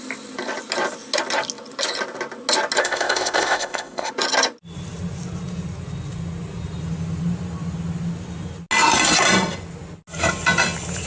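A metal spoon stirring and clinking against a metal pan of chicken curry, then the curry sizzling and bubbling on the stove as a steady hiss, with a short louder burst of hiss about two-thirds of the way through. The sound breaks off between short clips.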